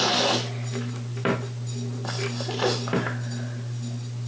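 Small plastic Littlest Pet Shop figures and playset pieces handled on a tabletop: a brief rustle near the start, then a few light clicks and taps, over a steady low hum.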